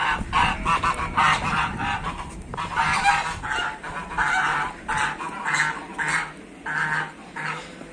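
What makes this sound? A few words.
goose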